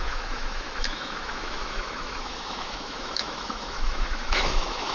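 Outdoor ambience with a fluctuating low rumble on the microphone, broken by two short, sharp high clicks about a second in and past the three-second mark, and a fainter one near the end.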